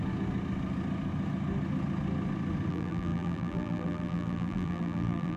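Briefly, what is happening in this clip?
Diesel engine of a JCB telescopic wheel loader running steadily.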